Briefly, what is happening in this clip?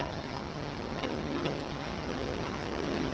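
River rapids rushing and splashing against an inflatable raft as it runs white water, with wind buffeting the microphone.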